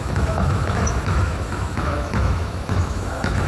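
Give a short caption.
A basketball being dribbled, a run of irregular bounces on the court.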